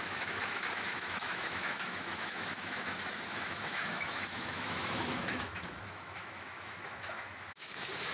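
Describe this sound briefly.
Heavy rain mixed with hail, pouring and pelting down in a steady downpour.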